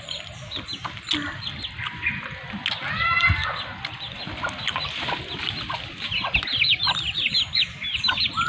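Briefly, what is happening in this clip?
Chickens clucking and calling.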